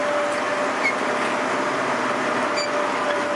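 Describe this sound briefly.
John Deere tractor's diesel engine running steadily while it pulls a disc harrow through the soil.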